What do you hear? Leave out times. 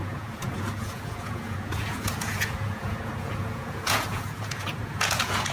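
Unboxing handling noise: a plastic sleeve, paper and a cardboard box crinkling and clicking under the hands in scattered sharp bursts.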